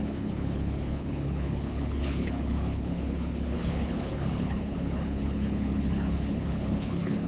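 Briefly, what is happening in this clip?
Shopping cart being pushed across a hard store floor.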